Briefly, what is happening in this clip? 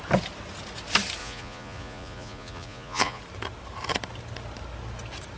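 Handling noise from opening a wooden hide box in straw bedding: a few scattered soft knocks and rustles over a low, steady rumble.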